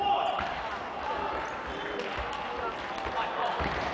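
Table tennis ball clicking sharply off bats and table in a rally, several hits, over the background chatter of voices in a sports hall.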